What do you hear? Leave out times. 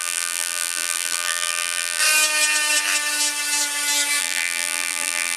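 Electric detail sander running steadily with a high motor whine as it sands the heel of a guitar neck, taking wood off to change the neck angle so the strings rise higher over the resonator cone.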